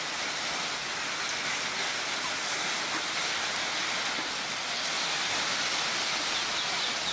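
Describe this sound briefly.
Heavy rain pouring steadily.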